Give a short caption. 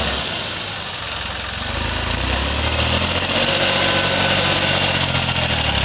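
Tractor diesel engine working a front loader as the bucket digs and lifts sand. The engine note rises and falls with the load, with several brief dips where it eases off.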